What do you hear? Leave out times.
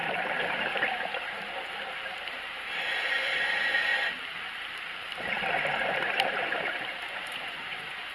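Scuba diver breathing through a regulator underwater: slow, even breaths, each a short hiss of air drawn through the regulator alternating with the gurgling rush of exhaled bubbles, about four breaths in all.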